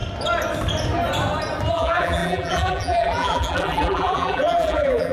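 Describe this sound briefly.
A basketball being dribbled and bouncing on a hardwood gym floor during live play, in irregular thuds. Voices of players, coaches and spectators call out over it throughout.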